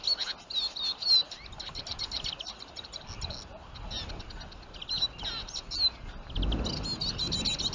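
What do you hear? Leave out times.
Small finches, Eurasian siskins and goldfinches, chirping and calling at a wooden trap cage: many short high calls in quick runs.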